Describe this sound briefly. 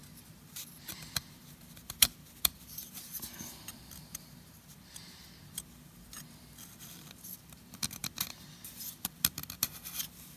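Small metal tool scraping and clicking in the ring groove of a Jonsered 625 chainsaw piston, in short, irregular strokes: the groove is being dressed so the piston ring slides through without hanging up. A low, steady hum runs underneath.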